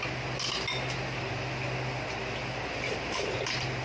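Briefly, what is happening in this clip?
A metal spoon clinking lightly against dishes, a handful of short clinks at uneven intervals, over a steady low hum.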